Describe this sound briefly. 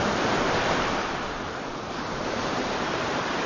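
Relaxation noise track of rushing surf.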